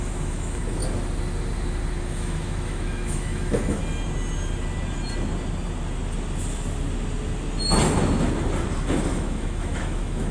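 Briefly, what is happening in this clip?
Steady low drone of a ship's deck machinery and crane in port, with scattered short high metallic squeals and a few clicks.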